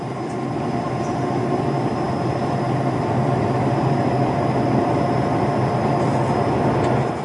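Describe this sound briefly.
EMD GP9R diesel-electric locomotive running close by: a steady low engine drone with a steady high whine over it that grows louder.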